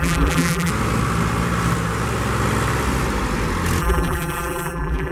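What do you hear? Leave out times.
Diesel engines of a Mahindra Arjun 555 DI and a Powertrac 445 tractor running hard under heavy load, as the rope-towed, sugarcane-laden tractor is pulled out of the mud. The sound is steady.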